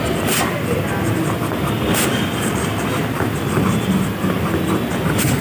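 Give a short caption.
Pen writing on notebook paper: faint scratching strokes, with a few short clicks.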